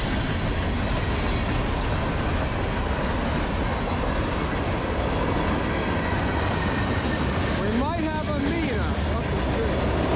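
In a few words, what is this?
freight train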